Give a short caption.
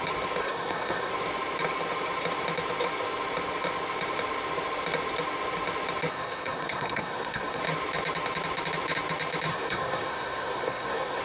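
Irregular light clicks and taps of wooden chair parts, the spindles and bow of a hardwood Windsor chair, knocking and shifting as they are handled and wiped down with a rag after glue-up, coming in two busy runs over a steady faint hum.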